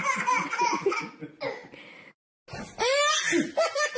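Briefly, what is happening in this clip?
A baby laughing hard in two long bouts.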